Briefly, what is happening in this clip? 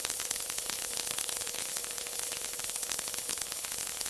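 Stock race car running at speed, heard from inside the car through an onboard camera as a steady hiss with a constant engine tone underneath.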